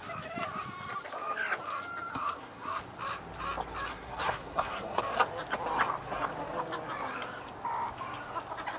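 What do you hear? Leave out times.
A flock of chickens clucking, short repeated calls overlapping throughout.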